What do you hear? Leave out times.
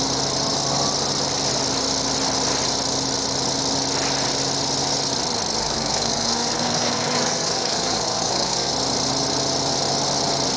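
Detroit Diesel Series 50 diesel engine of a 1996 NovaBUS RTS transit bus running steadily.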